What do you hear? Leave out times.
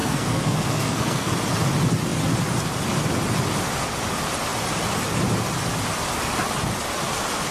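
Heavy rain pouring steadily in a thunderstorm, with a deep rumble of thunder underneath.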